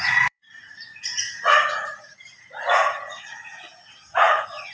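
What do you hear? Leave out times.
Small birds chirping in the trees.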